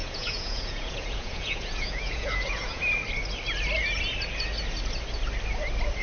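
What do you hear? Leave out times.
Black grouse lekking.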